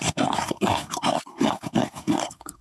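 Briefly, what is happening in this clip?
Slate pencil sticks bitten and chewed.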